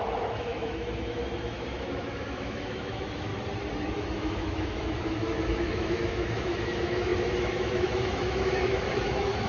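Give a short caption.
Yamanote Line E235-series electric train pulling away.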